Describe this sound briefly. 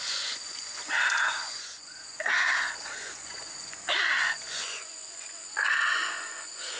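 Chili sauce being dabbed and brushed onto roasted duck eggs with a bamboo stick from a stone mortar.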